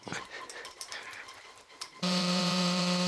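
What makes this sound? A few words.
power tool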